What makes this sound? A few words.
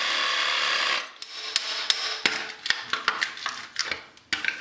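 oscillating tool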